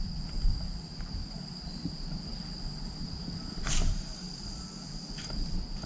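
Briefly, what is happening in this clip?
Steady outdoor insect chorus, a continuous high buzz at two pitches, over a low rumble.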